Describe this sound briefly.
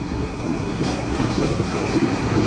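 A CTL Logistics class 182 (ET22-type) electric locomotive passing on the station track.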